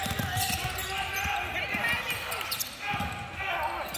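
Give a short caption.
Basketball being dribbled on a hardwood gym floor during a game, with low thuds, among the voices of players and spectators in the gymnasium.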